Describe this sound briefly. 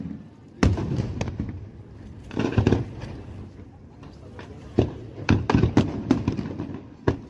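Colangelo Fireworks aerial shells bursting in quick succession: a continuous barrage of sharp bangs and deep booms.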